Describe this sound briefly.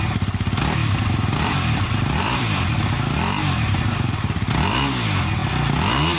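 Yamaha WR250R's 250 cc single-cylinder four-stroke engine through its stock exhaust.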